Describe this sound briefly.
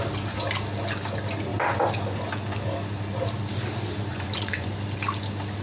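A whisk stirring milk into a butter-and-flour roux in a pan, making faint wet stirring sounds as the white sauce is kept moving so no lumps form. A few sharper knocks come through.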